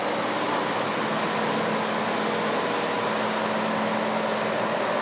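PDQ LaserWash 360 touchless car wash spraying a car with high-pressure water: a steady hiss of spray over a steady machine hum.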